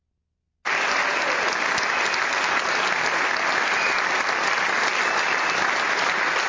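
Audience applause: dense clapping that cuts in suddenly about half a second in and holds steady.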